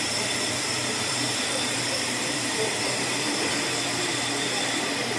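Steady din of lathes and machine motors running in a brake-disc machining workshop: a constant low hum and a faint high whine over an even mechanical hiss, without a break.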